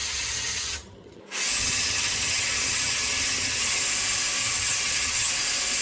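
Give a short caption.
Handheld power drill boring holes into a metal plate on an RC car chassis, running steadily in three bursts.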